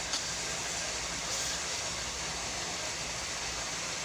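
Grated santol in coconut milk frying in a pan, a steady sizzling hiss as the coconut milk cooks down and releases its oil, with two faint clicks early on.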